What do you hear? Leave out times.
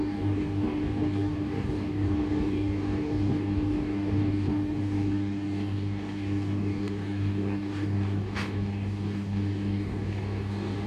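Hoover DXOA69HC3B washing machine running mid-cycle.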